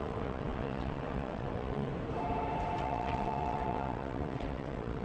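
Meitetsu 1200 series 'Panorama Super' express train approaching the station with a steady low rumble. Near the middle, a two-note tone is held for about two seconds.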